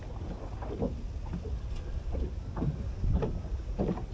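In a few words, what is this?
wind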